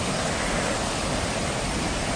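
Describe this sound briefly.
Ryuzu Falls, a long cascade of white water pouring down a rocky slope, rushing steadily.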